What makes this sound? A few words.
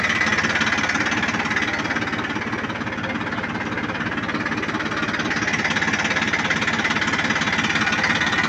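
tractor engine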